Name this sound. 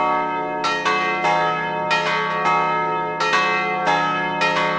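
church bell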